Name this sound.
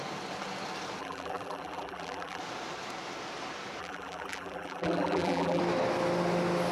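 ship machinery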